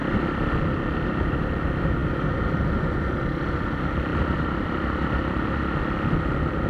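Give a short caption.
Motorcycle engine running at a steady pace while riding, with wind rumbling on the microphone.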